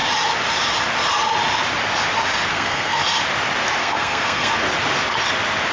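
A hand rubbing and brushing across the inside of a freshly turned wooden bowl, wiping away shavings: soft, intermittent rubbing swishes over a steady faint hiss.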